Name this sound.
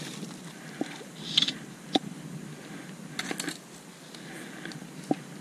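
water splashing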